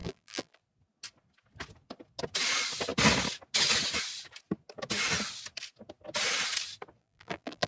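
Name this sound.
power drill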